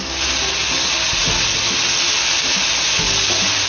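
Chopped onion frying in hot oil in an aluminium kadhai while being stirred with a slotted spatula: a steady sizzling hiss that swells a moment in and then holds even.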